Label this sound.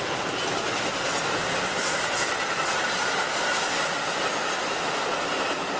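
train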